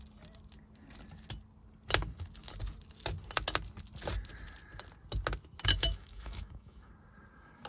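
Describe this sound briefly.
Screwdriver undoing small metal screws on a hose clip and valve bracket: scattered metallic clicks, clinks and scrapes of the tool on the screws, with a few louder knocks.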